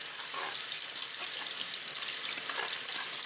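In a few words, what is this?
kitchen faucet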